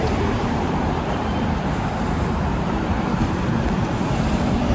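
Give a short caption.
Busy road traffic.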